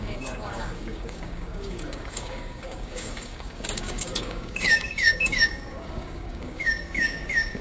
汐止火車站, New Taipei City - At the train station
New Taipei City, Taiwan, 4 November 2012